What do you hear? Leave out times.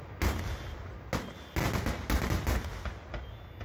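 Fireworks finale.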